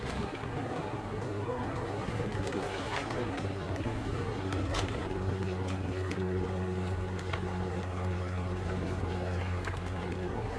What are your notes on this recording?
Capo Di Feno Beach Sound, Captation ZOOM H6